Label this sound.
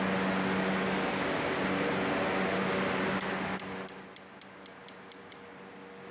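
machinery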